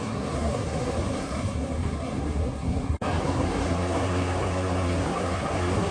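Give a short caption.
Shantui crawler bulldozer's diesel engine running steadily under load as it pushes soil.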